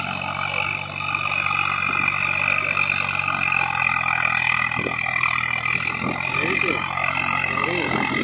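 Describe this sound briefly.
Swaraj 744 FE tractor's three-cylinder diesel engine running steadily under load while it works through deep mud.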